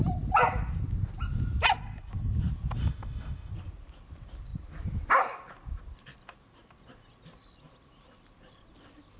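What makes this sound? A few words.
dog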